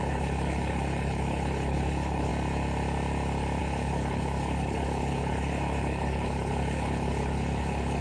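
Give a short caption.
EENOUR DK3000iSDF multi-fuel inverter generator running at a steady speed with an even, low engine drone.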